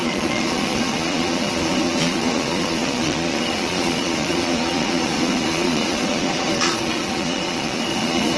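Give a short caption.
Steady whirring rush of a commercial kitchen extraction hood and gas wok burner running, with occasional sharp metallic clinks of a ladle against the wok as food is stir-fried.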